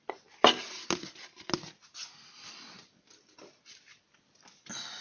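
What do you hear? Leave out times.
Handling noise from a cardboard phone box and its packaging: rustling and scraping, broken by a series of sharp clicks and knocks from hard plastic parts.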